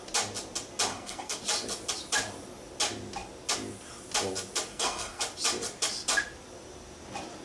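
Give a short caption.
Electric guitar strummed in short, clicky, percussive strokes, playing a polyrhythm of six on four with nine-on-two triplet subdivisions. The strokes come in quick uneven clusters, with faint pitched notes under the clicks.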